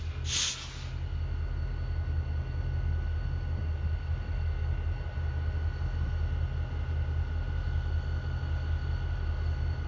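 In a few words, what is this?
diesel locomotive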